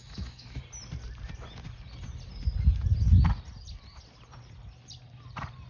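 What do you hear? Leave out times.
Ridden horse's hoofbeats on a sand arena surface as it trots and canters, with birds chirping in the background.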